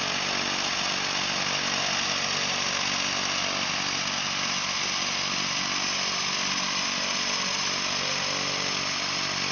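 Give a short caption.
Air Tractor AT-502 crop-duster's Pratt & Whitney PT6A turboprop running steadily on the ground, with its propeller turning and a steady turbine whine.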